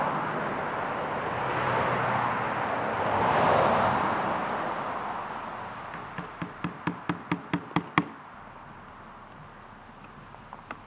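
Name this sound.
knocks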